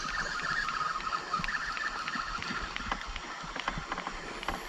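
Chirring animal chorus from the riverbank jungle, fading about halfway through, over a steady outdoor background, with scattered light clicks and knocks from fishing gear being handled in a small boat.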